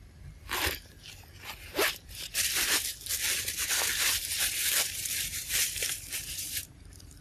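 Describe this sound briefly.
A macaque tearing and biting into a ripe mango's skin.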